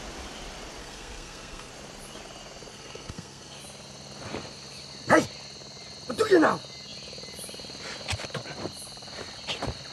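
Steady high chirring of insects in woodland, with a sharp crack about halfway through (the loudest sound), a short falling sound just after it, and a few rustling knocks near the end.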